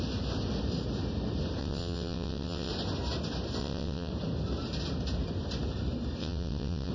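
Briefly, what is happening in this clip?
HO scale model freight cars rolling along the track close by: a steady rumble of metal wheels on rail, with a light click now and then.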